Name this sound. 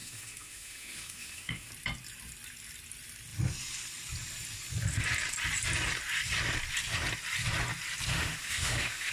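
washing beans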